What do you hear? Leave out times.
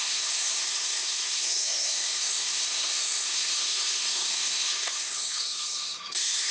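Corded electric chainsaw cutting through a large log, its motor whining high and wavering up and down in pitch as the chain loads in the wood.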